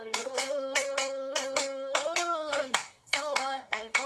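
A bamboo toka, a split-bamboo Bihu clapper, clacking in a steady beat about four times a second, with a short break near the end. Over it a girl sings a long held note that lifts briefly and then falls away.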